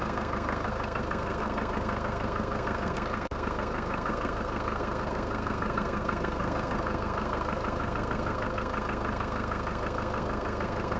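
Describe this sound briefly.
Vehicle engine idling steadily.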